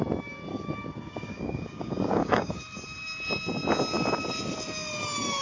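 Radjet Ultra electric RC model plane flying past, its motor and propeller giving a steady high whine that falls in pitch about four and a half seconds in. Gusts of wind buffet the microphone throughout.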